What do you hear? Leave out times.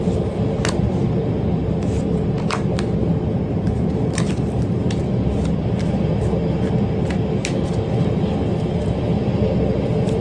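Steady low hum of room tone.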